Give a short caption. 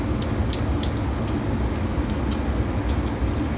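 Irregular light clicks and ticks of a motorcycle dash cam's mount and bracket parts being handled and moved, over a faint steady low hum.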